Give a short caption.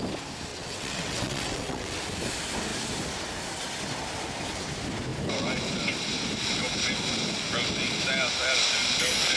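A freight train of autorack cars rolling slowly past, its steel wheels rumbling on the rails.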